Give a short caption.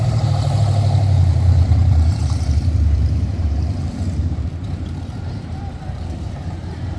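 Motorboat engines running on the water, a low steady drone whose pitch slowly falls.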